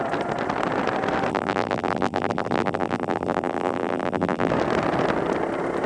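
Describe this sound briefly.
Go-kart engine running hard during a lap.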